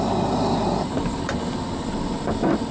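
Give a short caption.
A steady hiss from a hot stainless steel pan with oil on a propane camp stove burner.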